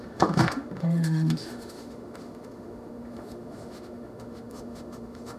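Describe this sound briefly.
Craft knife and black paper being handled on a cutting mat.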